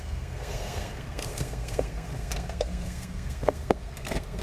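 Plastic centre-console trim creaking, with a few sharp clicks near the end, as a plastic panel removal tool pries at its retaining clips. A steady low hum runs underneath.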